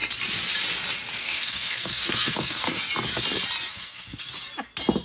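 A large heap of silverplated flatware (spoons, forks and knives) poured over a person, clattering and jangling as the pieces rain down and strike each other and the floor for about four seconds. A short last clatter comes near the end.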